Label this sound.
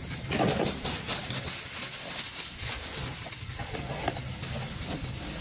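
knife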